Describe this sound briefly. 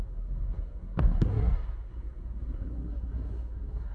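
A person thrown in an aikido kokyunage lands in a breakfall on a wrestling mat.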